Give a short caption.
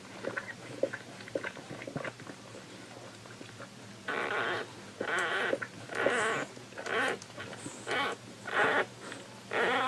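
Newborn Bull Pei puppies nursing.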